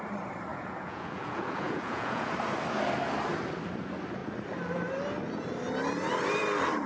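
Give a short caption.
Performance car engines revving as cars pull away.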